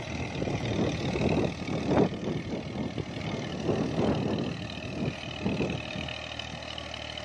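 Tractor engine running steadily under load as it pulls a mounted reversible moldboard plough through the soil, with irregular louder bumps. It starts after a brief silence.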